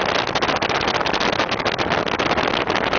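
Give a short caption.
Car travelling at highway speed: a loud, steady rush of wind and road noise, with a fine crackle of wind buffeting the microphone throughout.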